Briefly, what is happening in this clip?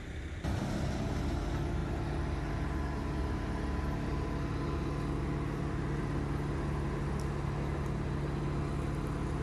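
Tow-behind brush chipper's engine running steadily at high speed.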